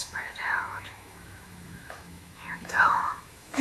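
Mostly near silence, broken by a woman's faint breathy whisper or murmur twice: once briefly after half a second and once more clearly about three seconds in.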